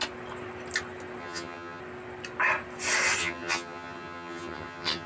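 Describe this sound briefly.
Close-up eating sounds of a man eating barbecued chicken feet (adidas) from a skewer: scattered lip smacks and mouth clicks.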